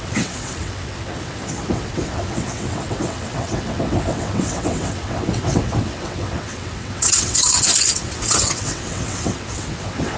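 Small, sharp clicks and a brief clatter of a paintbrush against a plastic paint tray and the worktable, bunched together about seven seconds in, with one more click about a second later. Otherwise near silence.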